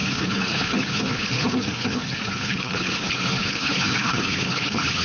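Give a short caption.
Steady rush of wind and water as a sailing yacht sails heeled through choppy water, with wind buffeting the microphone.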